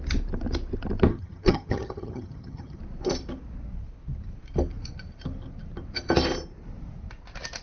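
Irregular clicks and knocks from handling a cordless oscillating multitool while changing its accessories: the blade is taken off and set down on a wooden table. The tool is not running.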